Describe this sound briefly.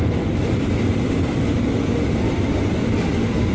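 JR 205-series electric commuter train rolling slowly along the platform: a steady rumble of wheels and traction equipment with faint motor tones.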